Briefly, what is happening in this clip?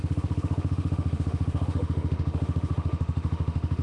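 Motorcycle engine running while the bike is ridden over a rocky dirt trail, its firing pulses a fast, steady beat.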